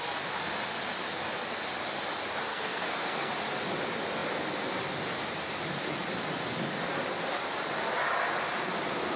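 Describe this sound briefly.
Pressure-washer wand spraying a high-pressure water jet: a steady, unbroken hiss.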